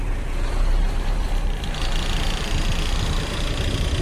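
BharatBenz truck's diesel engine running steadily, heard from inside the cab as a low rumble. A steady high hiss joins about two seconds in.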